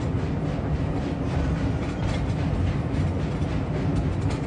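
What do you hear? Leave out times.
Steam-hauled passenger train running along the line, heard from an open coach window: a steady rumble of the carriage wheels on the track with scattered clicks as they pass over rail joints.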